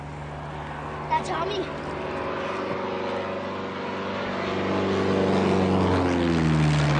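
Single-engine propeller light aircraft flying low overhead. Its engine drone grows steadily louder, then drops in pitch as the plane passes about five and a half to six and a half seconds in.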